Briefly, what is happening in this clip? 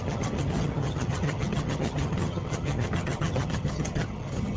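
Stiff scrubbing brush working leaded-light cement into the lead cames of a stained glass panel.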